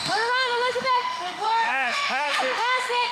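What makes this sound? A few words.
sneaker squeak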